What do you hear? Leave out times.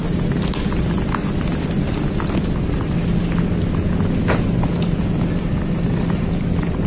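Kittens eating from a plastic bowl.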